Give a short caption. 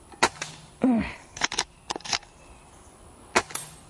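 Gamo Arrow .22 PCP air rifle being shot offhand at steel knock-down targets: a string of sharp cracks and clicks, several in quick pairs, from the shots, the bolt and pellets striking the targets.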